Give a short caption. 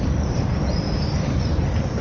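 Small songbirds chirping and singing, many short high chirps overlapping throughout, over a steady low outdoor rumble.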